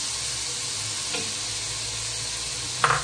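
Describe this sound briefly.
Chopped onion and garlic sizzling as they fry in oil and meat fat in a stainless-steel pot, stirred with a wooden spoon. A few short knocks come through.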